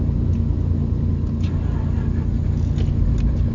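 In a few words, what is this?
aircraft engine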